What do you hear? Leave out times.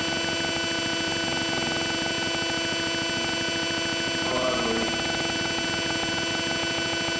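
Steady electrical hum made of several fixed, unchanging tones over a faint hiss.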